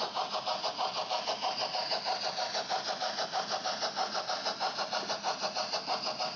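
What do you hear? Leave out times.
HO-scale model BR 50 steam train running past with its tank wagons.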